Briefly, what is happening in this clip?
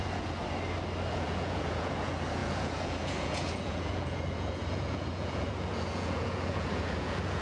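VIA Rail passenger train, coaches trailed by P42DC locomotive 906, rolling slowly along the station track and braking to a stop.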